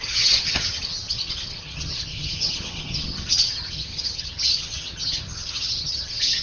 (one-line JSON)
{"title": "Odervorland Groß Neuendorf-Lebus, Deutschland - colony of housemartins", "date": "2015-05-31 19:10:00", "description": "Groß-Neuendorf, river Oder, former harbour building, a colony of housemartins (in german: Mehlschwalben)\n(Sony PCM D50, DPA4060)", "latitude": "52.70", "longitude": "14.41", "altitude": "9", "timezone": "Europe/Berlin"}